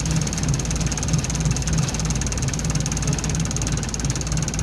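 Scania L94UB city bus's diesel engine running steadily, heard from inside the passenger cabin as a low, evenly pulsing drone with a faint steady high whine above it.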